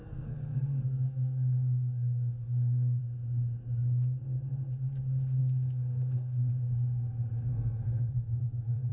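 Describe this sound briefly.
Renault Clio 182's 2.0-litre four-cylinder engine heard from inside the cabin on track, a steady loud drone that rises and falls with the revs, over road and wind noise.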